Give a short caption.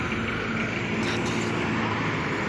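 Engines of a light truck and a motorcycle running as they come around the bend toward the microphone: a steady engine drone.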